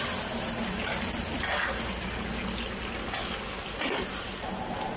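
Chopped vegetables frying softly in a pan as they are stirred with a plastic spoon, with a few soft scrapes and a sharper knock about four seconds in.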